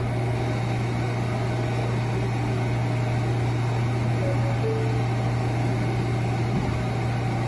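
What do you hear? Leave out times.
Bombardier R179 subway car humming steadily: a low, level drone with a few faint steady tones above it, the pitch neither rising nor falling.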